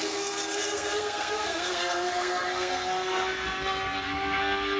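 Race car engines at full throttle in a roll race down a drag strip: a steady high engine note, with a gear change just under two seconds in where the pitch drops and then slowly climbs again.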